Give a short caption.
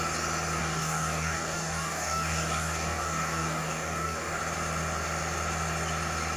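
Heavy diesel engine of a tracked excavator running steadily with a low, even hum.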